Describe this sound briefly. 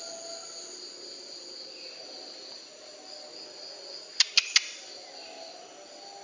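Insects (crickets or cicadas) keep up a steady high buzzing throughout.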